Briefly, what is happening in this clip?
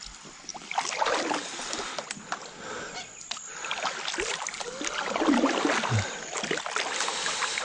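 Kayak paddle strokes in calm water: the blade dipping and pulling, with drips and small splashes, in two longer spells of strokes.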